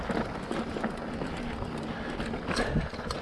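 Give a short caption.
Specialized Rockhopper hardtail mountain bike rolling over a dirt trail: tyres on dirt and roots with frequent irregular knocks and rattles from the bike, over a steady low rumble.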